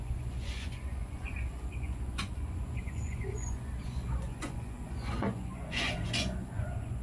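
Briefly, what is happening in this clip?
Metal cooking pots and a plate being handled, giving a few sharp knocks and clinks.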